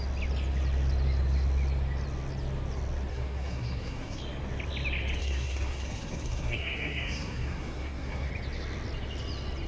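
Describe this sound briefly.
Several small birds chirping and trilling.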